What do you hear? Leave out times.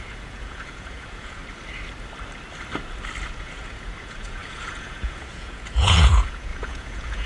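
A kayak moving on fast, flooded creek water: a steady faint wash of water around the hull, with occasional small paddle splashes and knocks.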